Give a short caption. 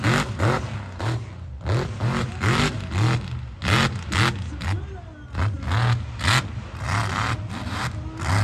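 Lifted mud truck's engine revving hard again and again as it drives a freestyle run on dirt, the revs rising and falling in quick surges.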